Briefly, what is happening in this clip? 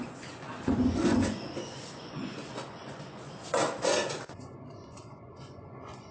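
Stainless-steel kitchen utensils being handled on a counter.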